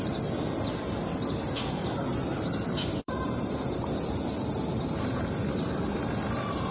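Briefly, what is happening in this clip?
A steady, high-pitched chorus of insects over a low, even background rumble.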